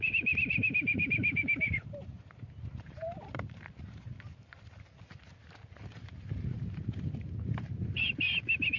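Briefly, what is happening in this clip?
A person whistling short, quick, high notes over and over in three bouts.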